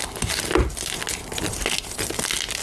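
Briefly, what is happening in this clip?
Blocks of plain gym chalk crushed and crumbled in bare hands: a dense run of crunching and crackling, with louder snaps where pieces break, as the chalk falls apart into crumbs and powder.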